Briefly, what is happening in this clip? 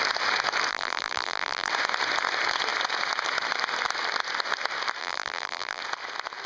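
Audience applauding.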